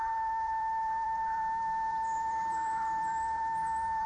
Perugia, Italy - feedback of the doorbell of don bosco hospital
feedback of a doorbel, traffic